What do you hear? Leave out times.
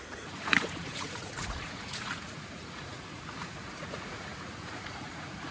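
Shallow rocky stream running steadily.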